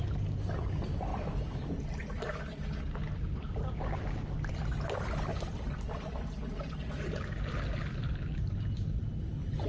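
Kayak paddle dipping into calm water, with a few short splashes and water trickling off the blade between strokes over a steady low rumble.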